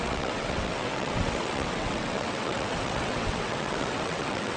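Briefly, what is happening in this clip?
Toxaway Falls, a broad cascade sliding down bare rock into a pool, rushing with a steady, even roar of water.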